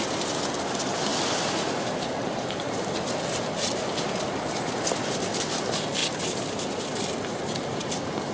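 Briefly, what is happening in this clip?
Soft crunching and patter of paws and footsteps in a thin layer of snow over grass: a run of small crackles.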